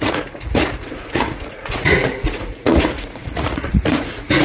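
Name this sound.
footsteps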